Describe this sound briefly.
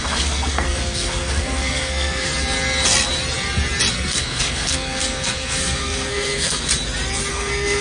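Cordless mini rotary tool with a horsehair brush wheel polishing agarwood: a steady small-motor whine whose pitch shifts as the wheel is pressed and eased off.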